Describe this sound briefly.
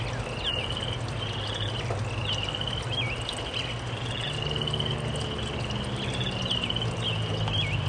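Gentle rain falling steadily.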